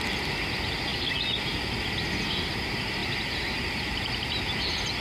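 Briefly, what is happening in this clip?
Bush soundscape: many small birds chirping and calling over a steady high hiss.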